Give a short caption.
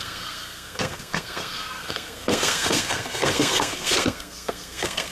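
A cardboard beer case being torn open by hand.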